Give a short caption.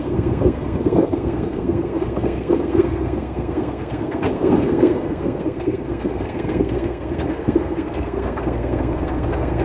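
Steady road noise and body rattle of a vehicle driving along a paved road, heard from on board.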